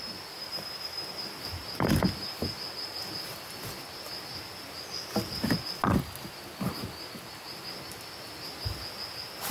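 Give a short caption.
Stones and logs being set down and knocked into place by hand.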